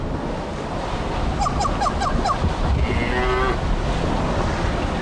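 Wind and rushing water around a sailing yacht under sail. About one and a half seconds in there are five quick high pips, about four a second, and about three seconds in a falling tone with overtones lasting under a second.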